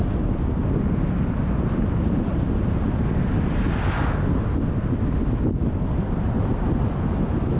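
Steady low rumble of wind and road noise from a moving car, buffeting the microphone, with a short swell of hiss about three and a half seconds in.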